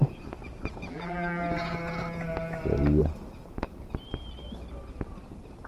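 A sheep bleats once in a long, steady call lasting nearly two seconds, starting about half a second in.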